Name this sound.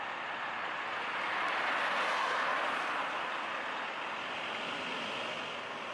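siren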